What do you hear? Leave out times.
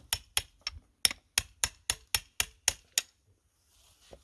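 A claw hammer tapping a wood chisel down into a wooden peg.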